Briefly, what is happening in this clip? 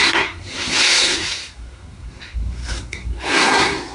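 Pencil scratching along a steel ruler on a cardboard sheet as lines are drawn.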